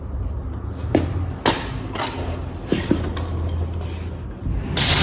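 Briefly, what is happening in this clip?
Scattered knocks and sharp taps as an angle grinder and tools are handled against the car's wheel well, over a low steady hum.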